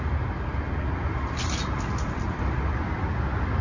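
Steady low background rumble with a few faint ticks about one and a half seconds in.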